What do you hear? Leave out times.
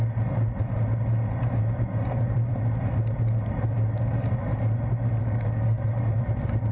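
Loud, steady low rumble of a bicycle riding on wet pavement, heard through a handlebar-mounted GoPro Hero 2: wind and road vibration on the camera with tyre noise on the wet surface.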